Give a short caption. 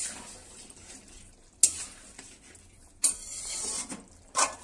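Metal spatula stirring and scraping a cauliflower and potato curry in a metal kadai, mixing in garam masala.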